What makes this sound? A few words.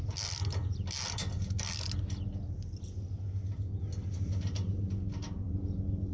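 ratchet wrench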